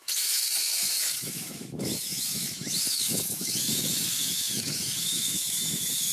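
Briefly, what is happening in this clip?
Small electric motor of a Seben HR2 RC drift car with a Nissan GT-R body, whining and rising and falling in pitch with the throttle as the car drifts, along with a rough hiss from its tyres on asphalt.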